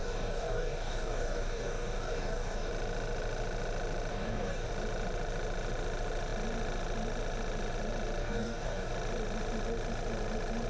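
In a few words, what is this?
car engine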